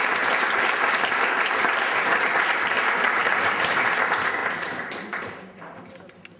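Audience applause, dense and steady, dying away about four and a half to five and a half seconds in, followed by a few last scattered claps.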